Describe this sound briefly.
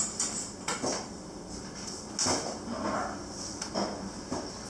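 A metal pizza peel clicking and scraping against the floor and mouth of a wood-fired pizza oven while a pizza is worked inside: a run of irregular sharp knocks and short scrapes.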